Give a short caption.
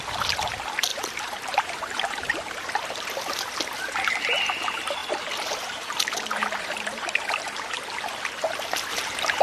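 Shallow water sloshing and splashing around feet wading through a weedy shallow, a steady patter of small splashes and trickles. A few short chirps sound over it now and then.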